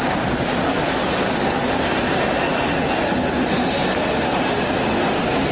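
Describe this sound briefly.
Athens metro electric trains running through a station, one pulling out as another rolls in on the next track: a steady, loud rumble of wheels on rail with a low motor hum and thin high wheel squeal.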